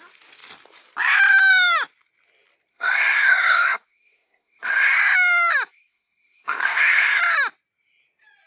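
Male red junglefowl held in a snare, giving four loud calls about two seconds apart, each about a second long and dropping in pitch at the end.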